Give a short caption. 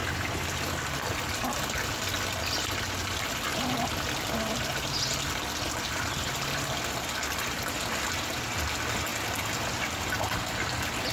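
Rouen ducks giving occasional short quacks over a steady background hiss.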